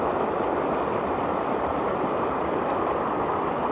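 Small river rushing over a whitewater rapid: a steady, even wash of water.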